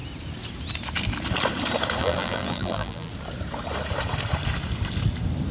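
Border collie splashing as it wades and bounds through shallow rainwater, an irregular run of splashes from about a second in until shortly before the end.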